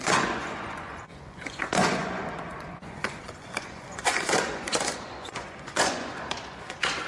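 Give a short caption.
Skateboards on paving stones during flatground tricks: sharp tail pops and wooden board clacks and landings, several times over, with wheels rolling across the pavers between them.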